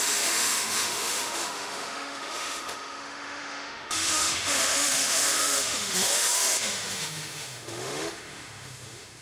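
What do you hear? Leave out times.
Snow quad's small engine revving, its pitch rising and falling again and again as it climbs and rides over snow.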